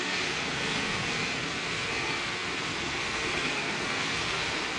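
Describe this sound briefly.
AV-8B Harrier II's Pegasus vectored-thrust turbofan running at hover power: a loud, steady jet noise with a strong high whine.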